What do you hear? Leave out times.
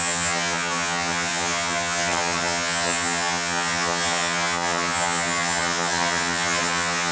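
Steady outdoor ambience: a continuous high-pitched insect drone.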